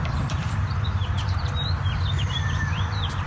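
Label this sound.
plastic panel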